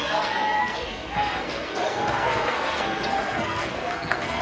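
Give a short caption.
Basketball bouncing on a hardwood gym court under the steady chatter and calls of a large crowd of spectators.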